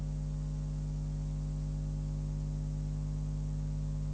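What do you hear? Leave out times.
Steady electrical mains hum of several stacked low tones, with a faint high hiss over it.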